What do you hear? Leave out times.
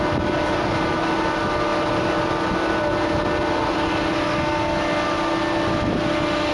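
Steady machinery drone with several fixed tones from ship's deck machinery beside a freefall lifeboat's launching davit.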